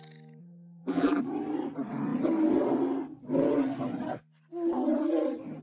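A large animal roaring three times in harsh, throaty bursts, the first and longest lasting about two seconds.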